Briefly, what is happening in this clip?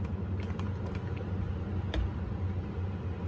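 Metal spoon stirring meat in a stainless steel pot, with scattered clinks and scrapes against the pot, over a steady low hum.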